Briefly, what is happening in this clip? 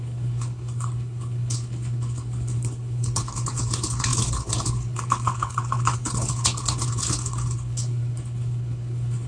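Typing on a computer keyboard.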